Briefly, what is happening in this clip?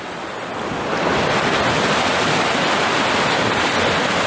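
Ocean surf washing onto a beach.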